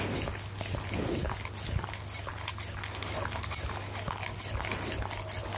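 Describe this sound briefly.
A goldendoodle licking a plate clean, its tongue making quick, irregular wet clicks and smacks against the plate. A steady low hum sits beneath.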